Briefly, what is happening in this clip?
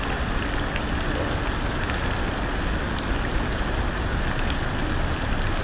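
Steady hiss of falling water splashing on a surface, with a few faint drip-like ticks.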